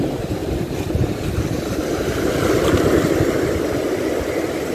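Waves breaking and washing over the rocks below a seawall, with wind rumbling on the microphone. The rush swells to a peak about two and a half seconds in, then eases.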